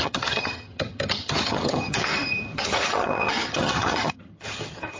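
3D-printed PLA hooks snapping under tension, a rapid series of sharp cracks, each followed by the steel S-hooks and carabiner clanking and broken plastic pieces clattering, some with a short metallic ring.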